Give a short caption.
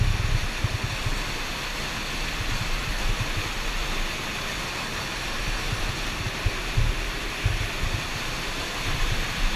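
Cave river water rushing steadily, with irregular low thumps.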